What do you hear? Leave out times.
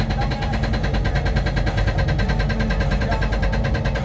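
Hydraulic breaker on an excavator hammering into rocky ground, heard from inside the cab: a rapid, even rattle of blows over the steady run of the excavator's diesel engine.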